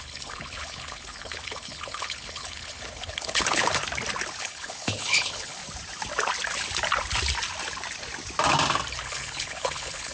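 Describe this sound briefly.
Water trickling and splashing in a stone basin as peppers and tomatoes are washed by hand, with a couple of louder splashes along the way.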